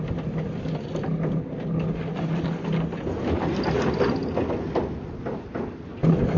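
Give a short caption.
Hyper Explorer mountain bike riding: tyres rolling and crunching over a metal-grate boardwalk and a gravel trail, with rattle and wind noise on the bike-mounted camera.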